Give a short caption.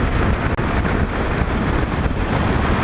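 Wind buffeting the microphone of a camera on a moving motorcycle, over the steady drone of a Suzuki V-Strom's V-twin engine.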